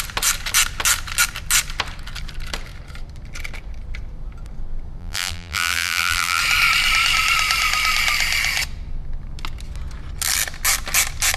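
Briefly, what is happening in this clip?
Canon Dial 35's clockwork spring-motor wind grip being ratcheted up, a steady run of rapid clicks.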